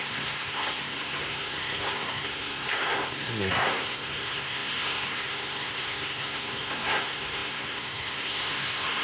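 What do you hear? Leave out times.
Chopped vegetables sizzling and steaming on a hot Blackstone flat-top griddle, a steady hiss, while a metal spatula stirs and scrapes them.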